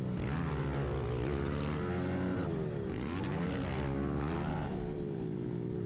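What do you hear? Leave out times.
Pit bike engine revving up and down hard through the gears on a lap of a dirt track.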